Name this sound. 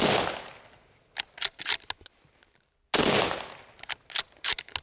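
rifle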